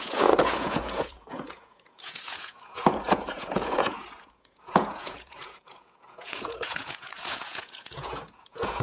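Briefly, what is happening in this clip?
Soft plastic wrapping bag crinkling and rustling in irregular bursts as it is handled and pulled off by hand, with a few low handling bumps.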